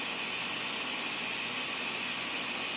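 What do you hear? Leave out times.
Ninja Professional 1100-watt countertop blender running steadily as it purées carrot soup.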